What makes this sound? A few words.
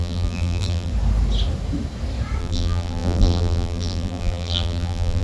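parrot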